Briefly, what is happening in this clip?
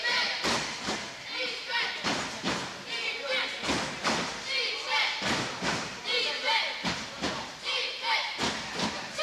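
Wheelchair rugby play in an echoing gym.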